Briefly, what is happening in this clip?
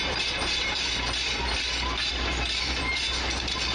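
Hitachi Zaxis 135US crawler excavator running.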